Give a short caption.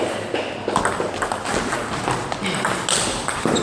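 Table tennis ball clicking sharply off the bats and the table again and again during rallies, with voices talking in the background of the hall.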